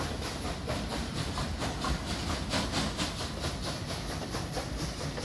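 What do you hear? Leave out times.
Ol49 steam locomotive pulling a passenger train away on departure: rhythmic exhaust beats and hissing steam, growing louder as it approaches and passes, with wheels clacking over rail joints.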